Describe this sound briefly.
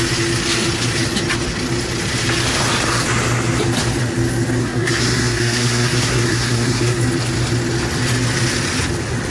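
Small electric drive motors and vacuum fan of a homemade robot vacuum car running steadily as it drives itself around the floor.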